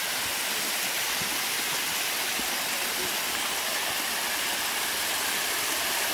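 Small waterfall splashing down a rock face close by: a steady rush of falling water.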